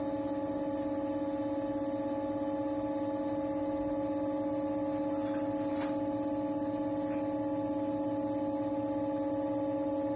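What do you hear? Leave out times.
Electric potter's wheel running with a steady hum of several unchanging tones, with a few faint scrapes or knocks now and then as hands work the clay.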